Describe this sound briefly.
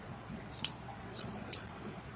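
Scissors snipping as they trim the loose ends of a yarn pompom to shape.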